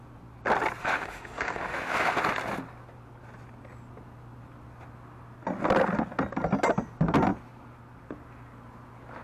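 Brown kraft packing paper rustling and crumpling as it is pulled out of a cardboard box, in two loud bursts: one about a second in, lasting two seconds, and another about six seconds in as more wrapping comes out.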